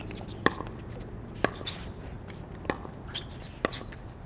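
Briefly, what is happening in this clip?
Pickleball paddles hitting a plastic pickleball back and forth in a rally.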